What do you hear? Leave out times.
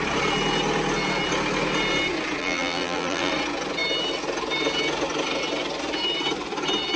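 A concrete block machine's pallet conveyor running with a steady motor hum and irregular metal clanks.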